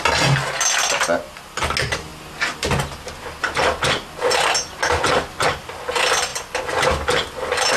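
Easy-start recoil starter of an Alpina chainsaw pulled again and again in short strokes: a series of ratcheting rasps and clicks as the internal spring is wound up, with the engine not running.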